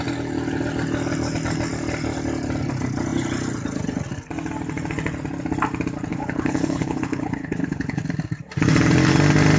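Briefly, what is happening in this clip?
Backpack brush cutter's small petrol engine running after being rebuilt, its speed rising and falling again and again as the throttle and carburettor are worked.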